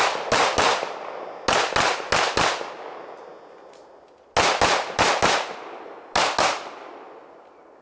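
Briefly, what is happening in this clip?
Strings of rapid pistol shots from a Glock, in quick pairs and runs of several shots with short pauses between strings, each crack leaving a brief fading ring.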